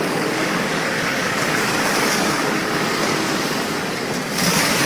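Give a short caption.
Sea wash and wind buffeting the microphone, with a boat's motor running under it as a barge comes in towards the jetty.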